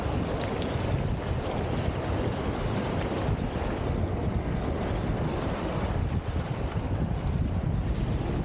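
Small lake waves washing in over rounded cobble stones at the water's edge, with steady wind buffeting the microphone.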